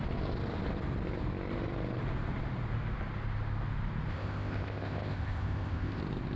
普忠路, Zhongli Dist., Taoyuan City - train runs through
the train runs through, traffic sound